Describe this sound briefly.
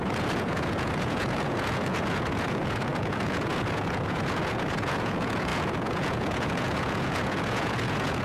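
Steady noise of a boat under way or standing by, its engine running under wind buffeting the microphone.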